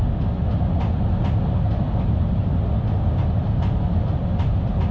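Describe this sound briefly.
Sprinter New Generation (SNG) electric multiple unit running at speed, heard from the driver's cab: a steady low rumble with scattered light clicks from the wheels on the track.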